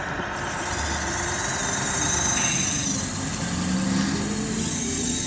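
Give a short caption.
Small electric motors of an RC CAT 308 excavator, an electric non-hydraulic Bruder conversion, whining as its boom and arm move.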